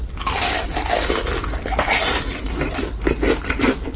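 Close-up biting into the crispy crust of a Korean fried chicken drumstick: a loud crunch begins about half a second in and crackles for nearly two seconds. It is followed by shorter crunches of chewing.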